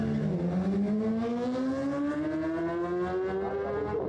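Sport motorcycles launching from the line at full throttle in a drag race: after brief revving, one engine note climbs steadily in pitch as the bikes accelerate hard.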